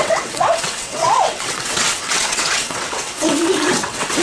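A young child's wordless vocal sounds: a few short squeaky calls that rise and fall, then a longer, lower whiny hum near the end, with light rustling and clicks between.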